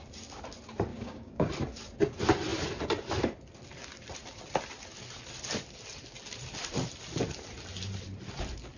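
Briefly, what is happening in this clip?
Plastic-wrapped sheet of wall decals crinkling and rustling with scattered crackles as it is handled, unrolled and rolled up by hand.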